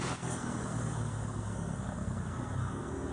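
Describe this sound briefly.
Road traffic passing: diesel buses, trucks and cars driving by, with steady engine and tyre noise.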